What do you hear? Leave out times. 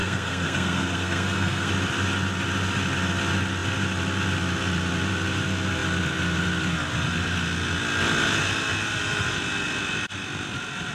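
Dirt bike engine running while riding on a paved road, heard from the handlebars with wind noise.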